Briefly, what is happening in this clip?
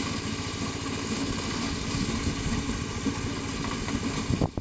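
Small engine of a motorised corn sheller running steadily.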